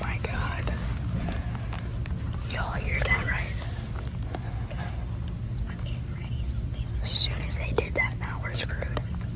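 Hushed, whispered voices in scattered snatches over a steady low hum.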